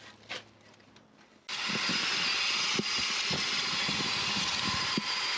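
Cordless drill spinning a compost auger through leafy compost in a plastic bin. It starts suddenly about one and a half seconds in as a steady motor whine over the churning of the material, with low knocks. Before that there are soft rustles of compost being tipped in.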